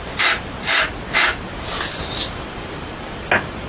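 Salt shaker shaken four times in quick succession, about twice a second, over a mixing bowl; a single short click follows near the end.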